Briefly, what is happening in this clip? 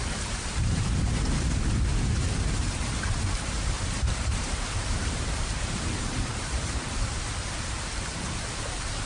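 Steady rain hiss with low rolls of thunder swelling up several times.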